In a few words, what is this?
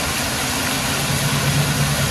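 waterfall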